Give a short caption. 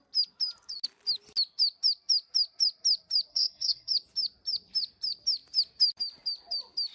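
Newly hatched call duckling peeping without pause.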